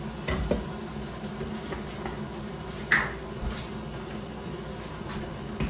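Red lentil stew (misir wot) bubbling at a simmer in an uncovered pot after boiling water was added, a steady soft bubbling with a few light clicks.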